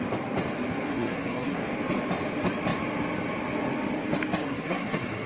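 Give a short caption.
NS VIRM double-deck electric train pulling away.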